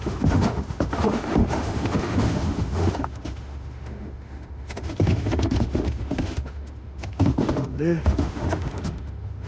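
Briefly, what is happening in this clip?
Cardboard boxes being pulled about and shifted, with rustling, scraping and knocks, while people talk in low voices over it.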